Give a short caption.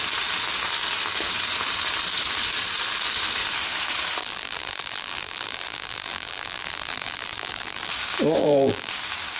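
Chuck roast steak sizzling steadily in hot oil in a frying pan, with a few faint pops.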